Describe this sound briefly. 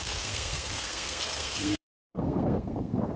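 Heavy rain pouring down in a steady, dense hiss.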